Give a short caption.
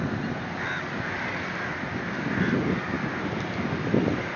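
Wind rumbling in gusts on the microphone over steady outdoor noise.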